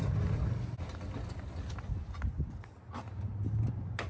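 A vehicle engine running at low revs, dropping away after about a second and coming back steady near the end, with a few knocks and clunks.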